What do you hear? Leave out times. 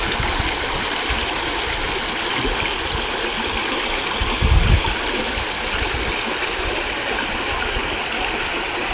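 Shallow stream running over rocks, a steady rushing babble of water.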